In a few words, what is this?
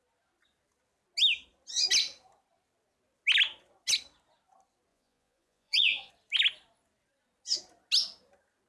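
cardinal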